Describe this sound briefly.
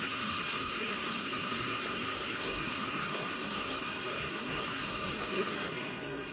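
Steady hiss of carbon dioxide gas flowing through a tube into a closed euthanasia chamber.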